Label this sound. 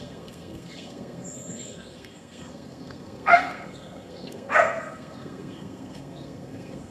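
birds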